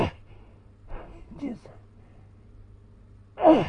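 A man's strained vocal exhalations from the exertion of a deep prone backbend stretch. Two loud cries fall in pitch, one at the start and one near the end, with quieter short ones about a second in.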